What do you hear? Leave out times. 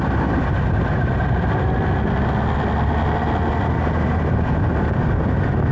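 Kawasaki Z H2's supercharged inline-four engine running at low, steady revs while riding, with wind noise on the microphone.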